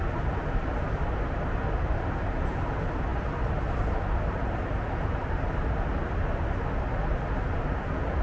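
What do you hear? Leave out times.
Steady cabin noise of a Boeing 737 MAX 8 at cruise altitude, heard from inside the cabin.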